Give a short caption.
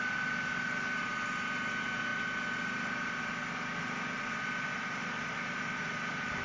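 Gildemeister N.E.F. 480 CNC lathe running over a steady low machine hum.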